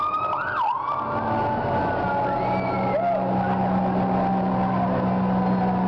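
Fire engine sirens wailing, several at once, their pitch sliding up and down. A steady low tone comes in about one and a half seconds in and holds under them.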